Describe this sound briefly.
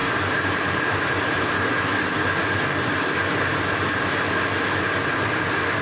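Steady loud mechanical drone with a faint high whine running through it.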